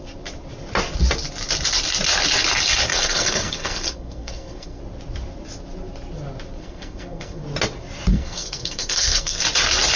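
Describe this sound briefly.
Foil trading-card packs being handled and torn open, their wrappers crinkling in three separate bursts of crisp rustling, with quieter shuffling of cards between.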